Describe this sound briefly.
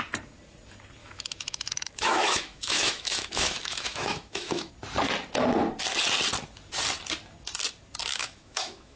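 A series of clicks and taps from handling a gaming keyboard and mouse, with packaging crinkling and tearing in between.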